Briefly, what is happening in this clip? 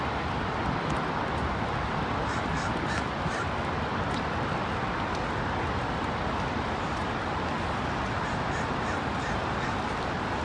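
Steady rain falling.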